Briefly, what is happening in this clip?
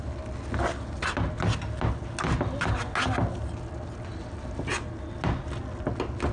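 Metal slotted spatula scraping and clacking against a skillet as it stirs and chops up browned ground beef, in irregular knocks that come in quick clusters.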